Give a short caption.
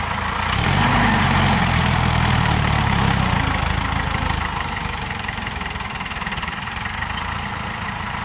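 Mahindra Arjun Novo 605 tractor's diesel engine running steadily under load as it pulls a tine cultivator through the soil. The engine is loud for long stretches and fainter in between.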